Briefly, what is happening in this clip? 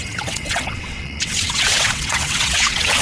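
Shallow river water splashing and sloshing right at the microphone of a waterproof camera held at the surface. A few small drips and splashes come first.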